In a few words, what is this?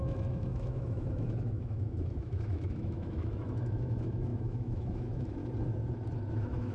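toboggan sled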